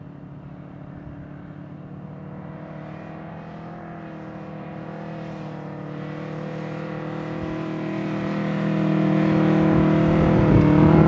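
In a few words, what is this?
car engine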